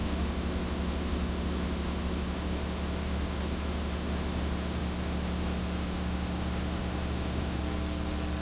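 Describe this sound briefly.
Steady mains hum over a layer of hiss, with nothing else standing out.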